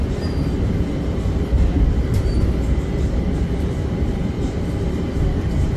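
Pittsburgh Red Line light rail car in motion, heard from inside the car: a steady low rumble of the running train, with a brief click about one and a half seconds in.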